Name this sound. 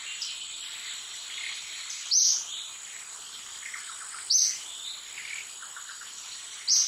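bird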